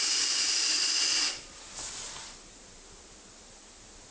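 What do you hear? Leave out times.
A drag on a Smoant Naboo sub-ohm vape kit.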